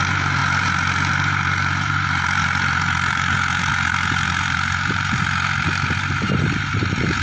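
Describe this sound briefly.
Diesel tractor engine running steadily as it pulls a cultivator frame through dry soil, moving away.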